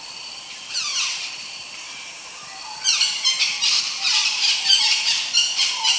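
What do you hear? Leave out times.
Several birds singing and calling: many quick falling chirps.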